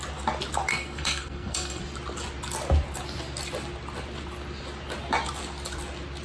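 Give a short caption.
Scattered light clinks of spoons against plates and bowls, with small eating sounds at a dinner table, over a steady low hum.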